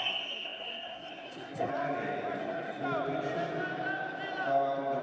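Referee's whistle, one steady high blast lasting about a second and a half, restarting the wrestling bout. It is followed by a thump a little over one and a half seconds in and by shouting voices.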